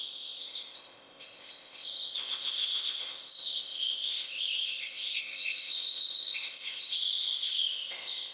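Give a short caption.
Goldfinch × canary mule, a hybrid sired by a Balkan goldfinch, singing: long phrases of fast, high trills and twittering broken by short pauses.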